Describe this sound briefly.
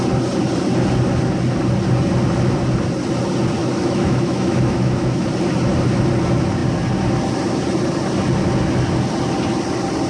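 Triple Mercury outboard engines running steadily at cruise, just under 4,000 rpm, with the boat planing at about 32 knots.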